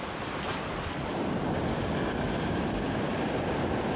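Ocean surf washing against a rocky shore, swelling louder over a few seconds, with wind buffeting the microphone.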